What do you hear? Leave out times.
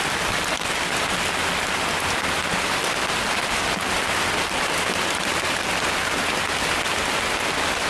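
Light drizzle falling steadily: an even hiss of rain with scattered sharper taps of individual drops.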